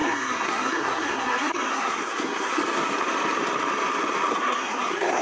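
Small household electric stone flour mill (chakki) in a wooden cabinet running and grinding grain into flour, with a loud, steady grinding noise. Its tone shifts slightly about four and a half seconds in.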